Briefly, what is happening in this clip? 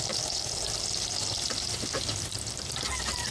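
Sliced ginger sizzling in hot oil in a wok, with a spatula scraping and tapping against the pan as it is stirred. A few short high voice-like calls break in.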